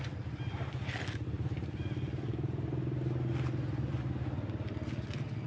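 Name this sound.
engine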